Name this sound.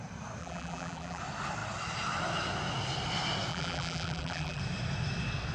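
jet aircraft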